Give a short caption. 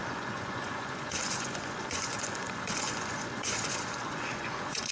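Dry woody branches cracking and snapping in sharp, irregular cracks.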